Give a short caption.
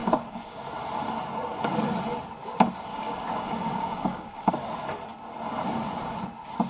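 Sewer inspection camera's push cable being pulled back through the drain line: a steady rubbing scrape with a few sharp clicks and knocks.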